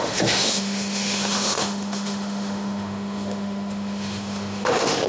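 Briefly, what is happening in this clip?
Unboxing galvanized steel rack parts: cardboard boxes and plastic wrapping rustled, with scattered knocks and scrapes as the steel parts are handled.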